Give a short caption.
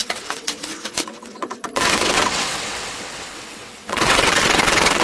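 Irregular clicks and knocks.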